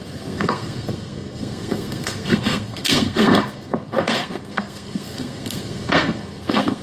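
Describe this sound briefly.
Metal paint tins being picked up and set down on a wooden workbench.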